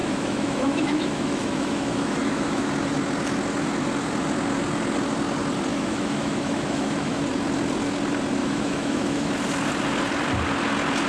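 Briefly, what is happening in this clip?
Thin chip slices deep-frying in a wok of oil.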